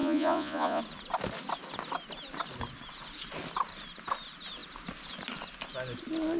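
Chickens clucking, with a run of rapid high chirps through the middle and a lower bending call near the start and again near the end.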